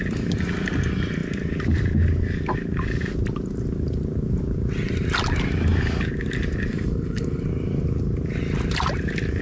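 Small outrigger fishing boat's motor running steadily, with a few scattered knocks and clicks from gear in the boat.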